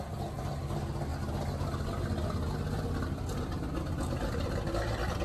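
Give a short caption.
1956 FWD fire truck's engine running as the truck pulls out and drives off at low speed.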